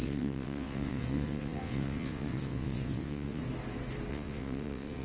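Light, irregular taps and knocks on a shallow panning dish as finely ground pyrite is washed with water to check for gold grains, over a low steady hum.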